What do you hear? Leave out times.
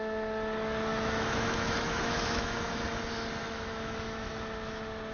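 Brushless electric motor and propeller of an F27 Stryker RC flying wing, heard from a camera on its nose in flight.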